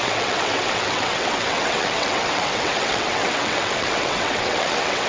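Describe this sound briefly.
Fast-flowing creek rushing over rocks and a small drop, a steady, even rush of water.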